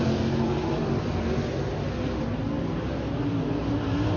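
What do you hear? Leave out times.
Dirt-track race car engines running and revving as cars circle the oval, the sound swelling and fading as they pass the grandstand.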